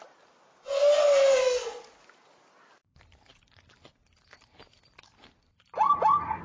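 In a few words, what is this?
zebra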